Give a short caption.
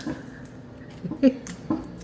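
A metal spoon clinking and scraping in a glass jar of pizza sauce and against a baking pan: a scattering of light, irregular clinks as sauce is scooped out and spread.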